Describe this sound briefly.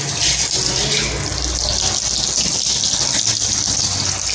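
Handheld shower head spraying water onto a long-haired cat's wet fur.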